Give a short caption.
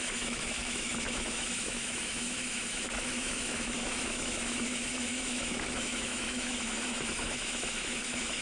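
Mountain bike being ridden over a rocky dirt trail: wind buffeting the microphone, tyres crunching over dirt and rocks and the bike rattling, with a steady low hum.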